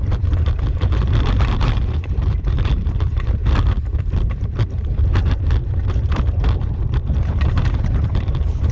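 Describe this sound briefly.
Dog-drawn rig rolling over a bumpy dirt trail behind a team of huskies: a steady low rumble of wind and wheels with frequent irregular rattles and clicks.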